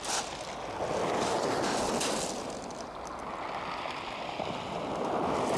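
Surf washing onto the beach with wind on the microphone, the wash swelling about a second in and again near the end, with a few short sharp ticks.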